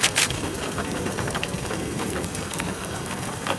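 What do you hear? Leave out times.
Heavy rain pattering on a hard surface, a dense crackle of drops throughout.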